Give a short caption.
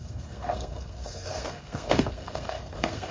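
A hand-spun turntable carrying a painted canvas.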